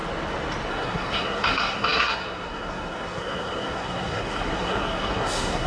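Class 66 diesel-electric freight locomotive approaching with its train, its two-stroke diesel engine and wheels making a steady rumble that slowly grows louder. A couple of short, bright ringing sounds come about one and a half seconds in.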